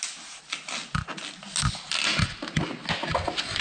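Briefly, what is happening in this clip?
Vinyl tint film crinkling and rustling as it is stretched over a car tail light and worked down with a plastic squeegee, in irregular scratchy strokes.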